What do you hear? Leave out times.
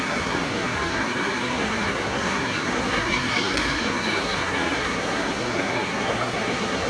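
A steady mechanical hum and rush, even throughout, with a low drone and a faint high steady tone.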